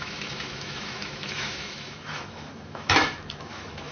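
Pasta being stirred and tossed in a frying pan with a utensil: soft, steady stirring noise, with a single sharp knock of cookware about three seconds in.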